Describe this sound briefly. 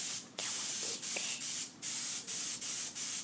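Airbrush spraying in short hissing bursts as the trigger is pressed and released, with one longer pause.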